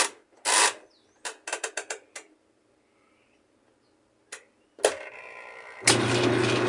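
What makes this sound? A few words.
washing machine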